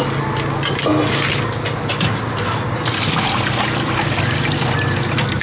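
Water trickling and splashing, with scattered light clicks over a steady low hum.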